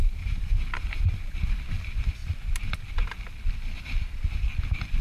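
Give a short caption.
Yeti SB5 full-suspension mountain bike rolling over rough, rocky dirt singletrack: a continuous low rumble from the tyres and suspension, broken by frequent knocks and rattles as it hits bumps and stones.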